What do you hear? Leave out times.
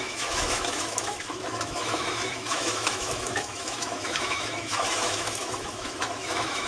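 Water gushing from a deep-well hand pump's PVC discharge pipe into a 55-gallon barrel as the pump is worked by hand: a steady splashing pour with frequent irregular splashes.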